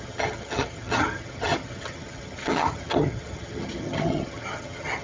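Timber rafters being shifted into place on a wooden roof frame: wood scraping and knocking on wood, with two louder knocks close together about three seconds in.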